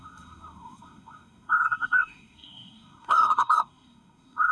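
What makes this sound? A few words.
zebra dove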